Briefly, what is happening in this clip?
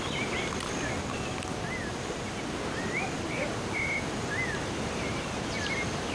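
Small birds chirping on and off over a steady rushing noise.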